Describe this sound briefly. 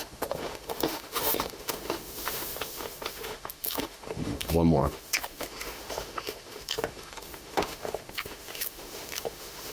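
Close-miked chewing of chili cheese nachos: tortilla chips crunching and crackling between the teeth, with wet mouth sounds.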